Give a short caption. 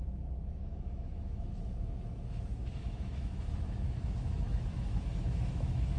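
Low, steady rumble of a Ford Bronco Sport driving slowly across a concrete low-water crossing, heard from inside the cabin.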